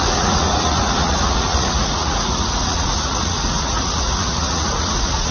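Steady outdoor background noise: a continuous rushing hiss with a low rumble underneath, unchanging throughout.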